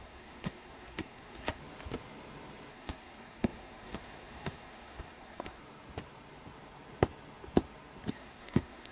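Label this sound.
slime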